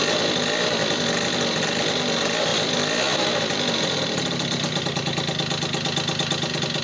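Yamaha 50cc scooter engine running through its original stock exhaust: revved with throttle blips in the first half, then idling steadily until it cuts off near the end.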